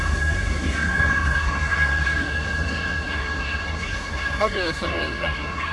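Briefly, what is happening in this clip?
Two diesel locomotives rumbling past at close range while the grade-crossing bells ring steadily.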